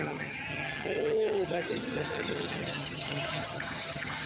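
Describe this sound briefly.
Indistinct voices of people talking and calling out across the field.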